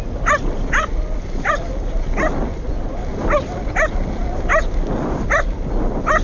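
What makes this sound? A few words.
dog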